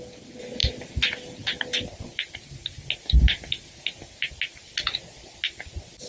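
Thumbs pressing the keys of a cell phone's QWERTY keypad while typing a text: quiet, irregular clicks, several a second. A heavier soft thump comes about three seconds in, over a faint steady hum.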